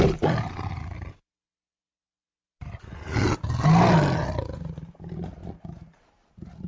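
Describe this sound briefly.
Tiger roaring over and over: a run of deep, rough roars with short breaks between them.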